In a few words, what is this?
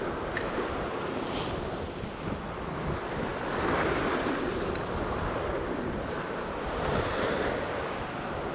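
ocean waves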